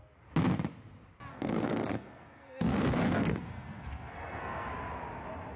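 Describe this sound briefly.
Daylight aerial firework shells bursting overhead in an irregular series of sharp, loud bangs, some single and some in quick clusters.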